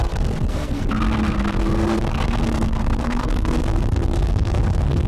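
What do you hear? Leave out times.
Drift car's engine revving hard, its pitch climbing and dropping back again and again, with tyres skidding on the pavement.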